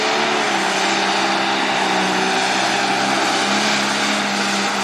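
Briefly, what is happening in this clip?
Turbocharged pulling tractor's engine running at full power under load as it drags the weight-transfer sled.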